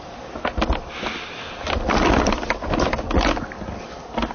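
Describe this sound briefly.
Handling noise from a hand-held camera being moved and repositioned: scattered knocks, rubs and clicks.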